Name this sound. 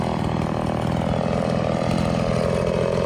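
chainsaw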